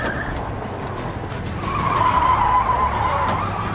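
Car tyres squealing as the car skids, over the low rumble of its engine. The squeal comes briefly at the start and again, louder and longer, from about one and a half seconds in until nearly four.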